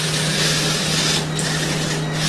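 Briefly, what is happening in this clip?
LEGO BOOST Vernie robot's Move Hub motors driving its rubber tracks over a play mat, a grinding whir with a steady low hum under it. The whir comes in about eight short runs with brief pauses between, as the robot works through a programmed sequence of forward moves and 90-degree turns.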